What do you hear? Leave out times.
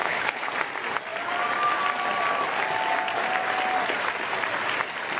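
Audience applauding steadily.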